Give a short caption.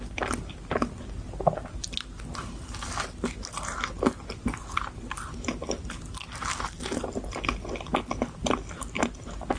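A person chewing and biting into a chocolate cream-filled choux pastry, a dense run of short mouth clicks and smacks throughout.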